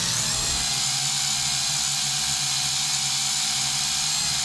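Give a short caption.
Small quadcopter drone's electric motors and propellers whining steadily, heard from the drone's own camera.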